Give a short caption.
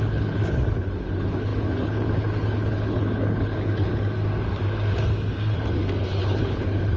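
A motor vehicle's engine running steadily under load.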